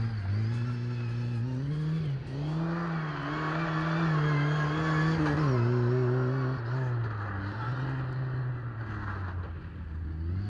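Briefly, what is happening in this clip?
A Lada 2107's four-cylinder petrol engine running hard as the car drives past. Its pitch rises and drops several times as it is revved and let off.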